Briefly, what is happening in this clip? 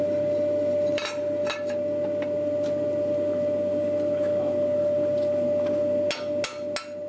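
Hammer blows on a hot steel crankshaft bar being bent in a forging jig.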